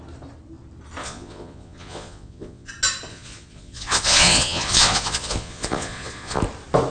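Dishes and kitchen items being handled at a counter: quiet at first, then from about halfway rustling with a few sharp knocks and clinks.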